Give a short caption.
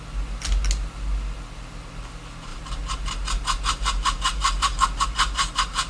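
Small paintbrush scrubbing dry pigment into the plastic surface of a scale model.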